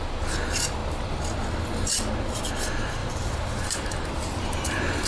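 Small metal clicks and scrapes from a flat-blade screwdriver working the magazine tube cap and spring retainer of a Remington 870 pump shotgun. A few sharp clicks come spread through the sound, over a low steady rumble.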